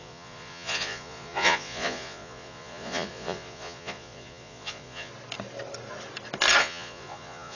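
Irregular small clicks, taps and rustles of a copper wire being handled and its insulation stripped on a tabletop, with one louder short scrape near the end. A low steady hum runs underneath.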